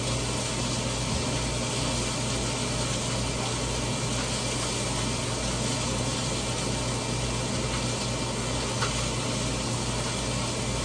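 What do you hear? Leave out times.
Food frying in a pan on the stove, a steady sizzle over a constant low hum.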